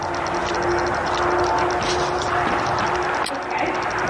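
Footsteps of a person walking on soft dirt arena footing and stepping over a tractor tyre, with a steady low hum underneath. A sharper click comes a little before the end.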